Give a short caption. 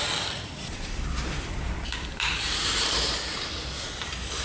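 Utility knife blade drawn through thick leather on a plastic cutting board.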